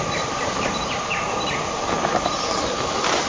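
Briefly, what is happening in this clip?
Equatorial forest ambience: a steady insect drone with scattered short chirps and a few faint clicks.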